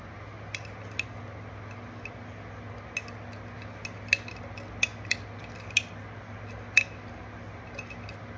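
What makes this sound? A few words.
spoon in jar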